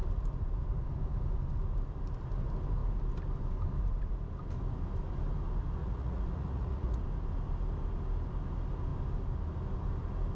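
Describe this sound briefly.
2024 Porsche Cayenne being driven at a steady pace: an even low rumble of engine and road noise with a faint steady hum, no change in speed.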